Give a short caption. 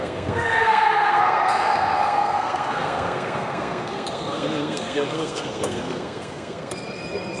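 Echoing large-hall ambience: scattered sharp knocks and ringing metallic clanks, with distant voices.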